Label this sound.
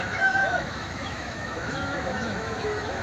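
rooster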